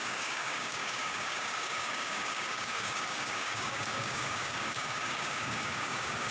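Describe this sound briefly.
Heavy rain pouring steadily onto a wet street, a dense even hiss.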